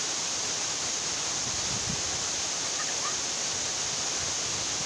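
Waterfall pouring over a rock face onto rocks and a pool: a loud, steady rush of falling water.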